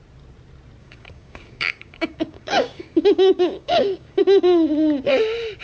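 A young boy laughing hard in repeated bursts, starting about two and a half seconds in after a couple of quiet seconds.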